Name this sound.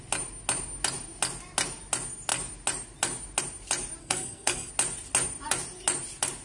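hammer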